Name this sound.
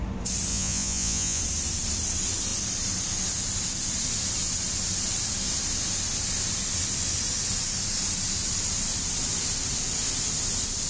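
spray gun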